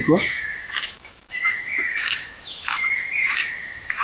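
Birds calling: three bursts of high chirps built around a held high note, with short sweeping calls mixed in.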